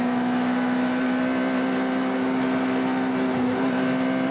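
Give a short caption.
Škoda Felicia Kit Car rally engine heard from inside the cabin, driven hard on a gravel stage.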